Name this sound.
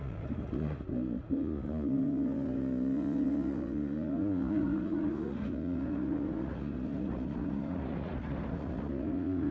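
motorcycle engine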